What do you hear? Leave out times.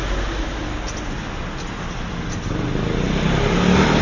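Motor scooter approaching and riding past close by.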